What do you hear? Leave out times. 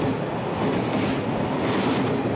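Container freight train passing close by at speed, its wheels clicking over rail joints in a quick repeating rhythm.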